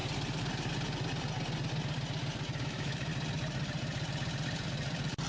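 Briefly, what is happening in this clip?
Vintage Indian Chief Roadmaster's V-twin engine idling steadily.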